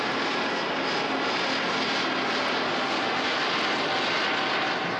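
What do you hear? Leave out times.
Airbus A350-1000's two Rolls-Royce Trent XWB turbofans running at takeoff thrust as the airliner climbs out.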